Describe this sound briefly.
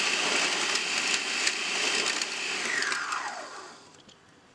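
Electric mixer's food-processor chopper attachment running, its blade mincing boneless chicken pieces with chopped onion, garlic and herbs into keema.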